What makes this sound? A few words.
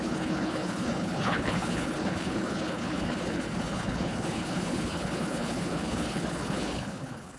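backhoe loader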